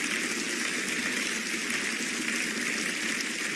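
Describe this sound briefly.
Large audience applauding after the aria ends.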